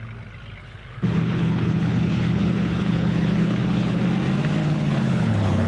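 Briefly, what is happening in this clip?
Several vintage cars' engines running as they drive past.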